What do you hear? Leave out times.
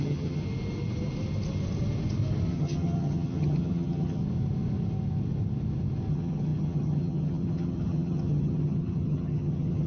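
Boeing 777-300ER's GE90 jet engines heard from inside the cabin, running steadily at low power.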